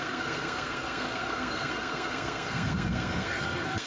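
Steady mechanical hum with a low rumble and a constant high whine, swelling louder for about a second near three seconds in.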